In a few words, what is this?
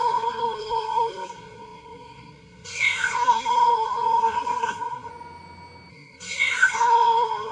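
cat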